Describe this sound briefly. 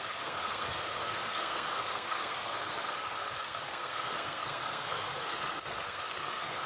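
Steady rain falling in a light shower, an even hiss.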